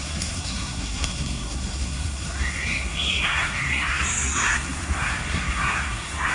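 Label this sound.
bird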